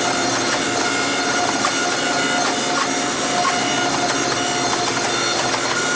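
Hydraulic forging press running, a steady drone of held tones with no hammer blows, as its dies squeeze a red-hot steel bar.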